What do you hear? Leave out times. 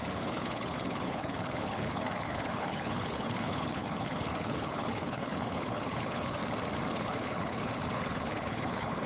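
Fishing boat's inboard engine running steadily under way.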